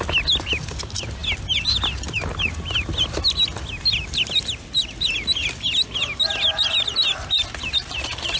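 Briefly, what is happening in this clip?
A brood of newly hatched Pekin ducklings peeping constantly: many short, high, falling peeps overlapping.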